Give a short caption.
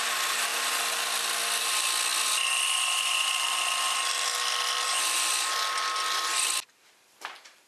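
Drill press running with a spade bit boring through a glued-up plywood block.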